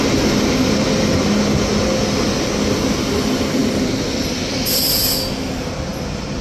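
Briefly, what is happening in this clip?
Passenger coaches of an express train rolling past as the train pulls into the station and slows, with a faint steady hum.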